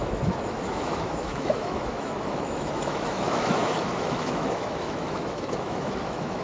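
Beach ambience: small waves lapping at the shoreline, with a faint hubbub of distant bathers' voices.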